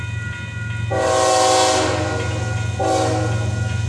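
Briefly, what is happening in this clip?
Union Pacific diesel locomotive approaching, its low rumble growing louder.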